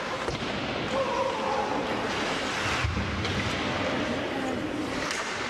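Steady hubbub of spectators' voices in an ice hockey rink, with a thud about three seconds in and a few lighter knocks.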